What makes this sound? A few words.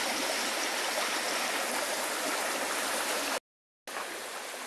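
running water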